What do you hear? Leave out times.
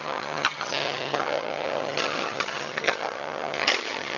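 Skateboard wheels rolling on smooth concrete, with many sharp pops and clattering board landings from flip tricks at irregular intervals.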